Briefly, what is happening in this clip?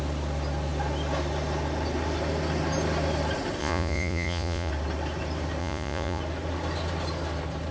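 Bulldozer's diesel engine running steadily under load.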